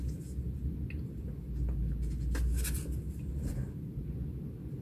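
A slip of paper being unfolded and handled: a few soft, brief rustles and crinkles over a low steady hum.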